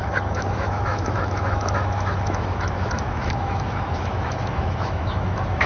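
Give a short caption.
A dog panting steadily.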